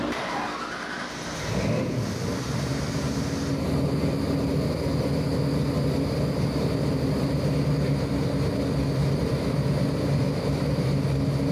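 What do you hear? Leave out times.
Ford 408-cubic-inch Windsor stroker V8 with EFI running on an engine dyno. It idles steadily at about 1,000 rpm.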